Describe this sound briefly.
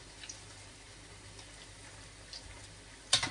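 Potato-coated eggs deep-frying in hot oil: a steady bubbling sizzle.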